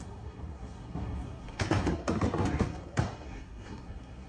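A man tumbling off the handrail onto a moving walkway's ribbed metal floor: a rush of thumps and scrapes about two seconds in, ending in one sharp knock a little after three seconds.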